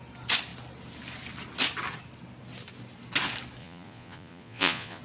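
Grass-cutting blade slashing through tall grass and weeds by hand: four sharp strokes, about one and a half seconds apart.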